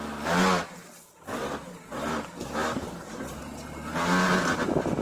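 A 1999 Jeep Cherokee's engine revving in repeated short surges that rise in pitch, the strongest about half a second in and near the end, as it drives off road on a rough dirt trail. Tyre and road rumble runs underneath.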